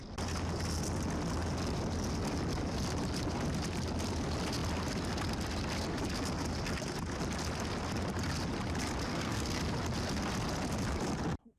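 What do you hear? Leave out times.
Motorboat running through thin skim ice: a loud, steady noise of the hull breaking and scraping through the ice over the motor.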